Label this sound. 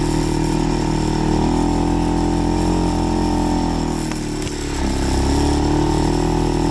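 ATV engine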